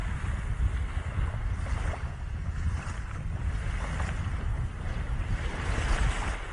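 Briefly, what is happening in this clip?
Wind buffeting the camera microphone in a heavy, uneven rumble, over the hiss of small sea waves lapping in shallow water.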